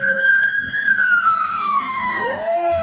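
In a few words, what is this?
siren and dog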